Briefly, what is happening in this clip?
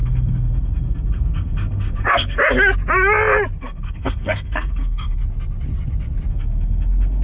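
A dog panting quickly and steadily.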